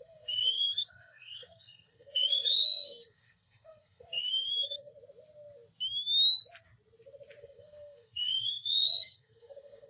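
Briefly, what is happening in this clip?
Male Oriental magpie-robin calling over and over.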